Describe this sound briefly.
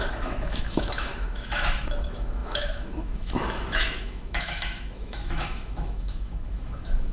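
Hex key working the fasteners that join aluminium T-slot extrusion sections: irregular metallic clicks, clinks and scrapes as the key is turned and reseated.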